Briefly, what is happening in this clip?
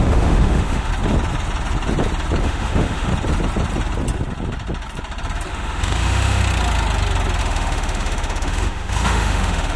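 Farmtrac 60 EPI tractor's three-cylinder diesel engine running under heavy load, its note rising and falling several times as the tractor strains to pull a loaded trailer out of soft sand where it is stuck.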